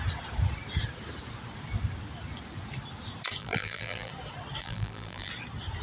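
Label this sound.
toy golf club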